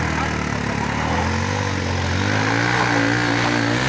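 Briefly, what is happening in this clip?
Motorcycle engine revving up and down under load as it labours through deep mud and rocks.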